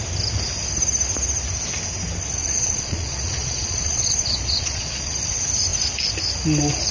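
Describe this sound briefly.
Night insects: a steady high drone.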